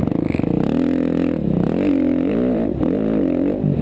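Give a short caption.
KTM 350 XC-F dirt bike's four-stroke single-cylinder engine under hard riding, its pitch rising and falling over and over as the rider works the throttle and shifts.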